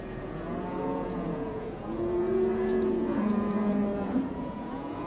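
Cattle mooing: several long moos follow one another and partly overlap, with a lower one about halfway through.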